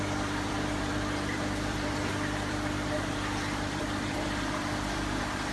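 Aquarium pump running with a steady hum of several fixed low tones, under the fizzing hiss of water and air bubbles rising through the tank.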